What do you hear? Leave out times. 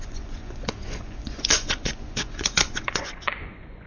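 King crab leg shell being cut with kitchen scissors and cracked apart by hand: a run of sharp snaps and crackles.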